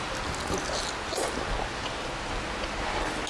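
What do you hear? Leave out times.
Close-miked wet chewing and mouth smacks of a person eating beef stew and rice by hand, with a few short sharp clicks scattered through.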